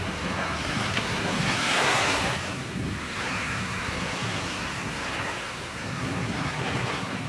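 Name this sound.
ocean waves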